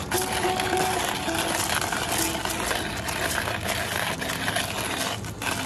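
Hand-cranked burr coffee grinder grinding whole coffee beans: a steady gritty crunching as the handle is turned.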